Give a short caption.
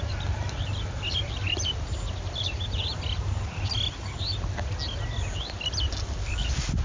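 Birds chirping: many short, quick calls come and go irregularly over a faint, steady low rumble.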